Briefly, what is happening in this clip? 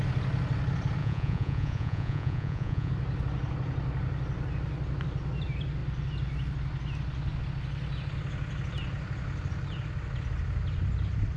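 Steady low engine hum.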